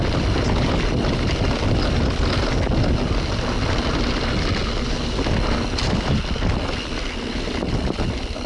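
Mountain bike riding fast over a rough trail: steady wind rush on the microphone, with the tyres and frame rattling and clattering over the ground.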